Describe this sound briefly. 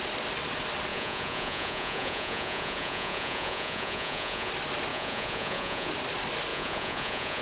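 Artificial waterfall: a thin column of water falling into a pool and splashing steadily, a continuous even hiss.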